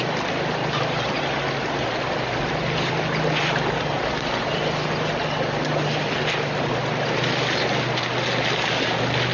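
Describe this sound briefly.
Steady rushing of a nearby river, with a deep steady rumble under it, and brief rustles of tent fabric and gear being handled.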